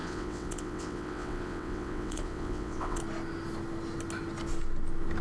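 Scattered computer mouse and keyboard clicks over a steady hum, with a brief louder low rumble about four and a half seconds in.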